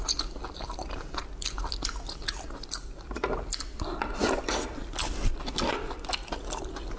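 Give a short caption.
Chewing and biting of garlic-topped oysters eaten from the half shell, with many sharp clicks of chopsticks against the shells.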